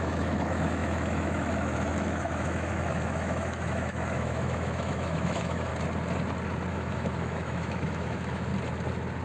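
Solis 4215 E tractor's diesel engine running steadily.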